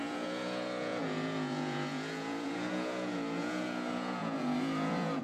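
Volvo Amazon drag car's engine held at high revs through a smoky burnout, its pitch wavering and stepping down slightly about a second in, then cut off sharply near the end.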